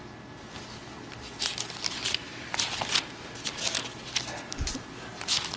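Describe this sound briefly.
Thin pages of a small Bible being leafed through by hand.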